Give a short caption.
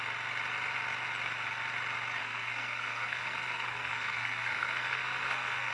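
ATV engine running steadily while towing a heavy log on a ski sled.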